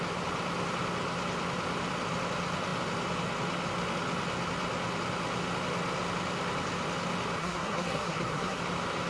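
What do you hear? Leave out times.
Fire engine and ambulance engines idling steadily, a constant low hum.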